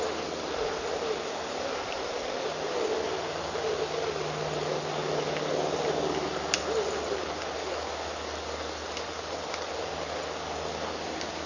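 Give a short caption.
Birds calling.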